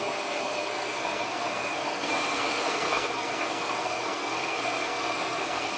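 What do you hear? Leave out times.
Kondia knee mill's spindle running at speed with a steady whine while drilling an eighth-inch hole in a steel part.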